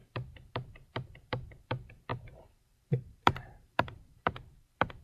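Repeated sharp clicks on a computer, about two to three a second with a brief pause partway through, as the undo command is pressed again and again.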